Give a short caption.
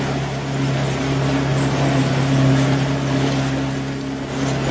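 Mercury outboard motor driving a boat at speed: a steady engine hum over the rush of water and wind.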